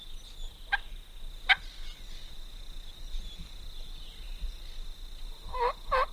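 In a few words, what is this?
turkey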